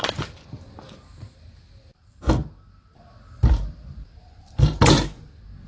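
A knife cutting through a block of butter, with a few light scrapes and taps on the paper and board. Then pieces of butter are dropped one by one into a metal pot, four dull thunks, the last two in quick succession.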